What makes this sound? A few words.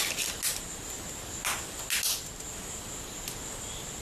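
phone cover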